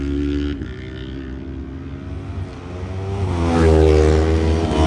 Jacksons Ln, Scarborough, UK - Gold Cup 2020 ...
Gold Cup 2020 ... Twins qualifying ... Memorial Out... dpa 4060s to Zoom H5 ...
11 September 2020